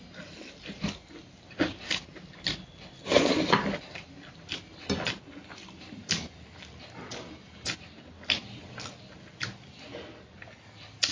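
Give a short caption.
Close mouth sounds of a person eating rice and curry with her fingers: chewing and wet smacking heard as a string of short, soft clicks.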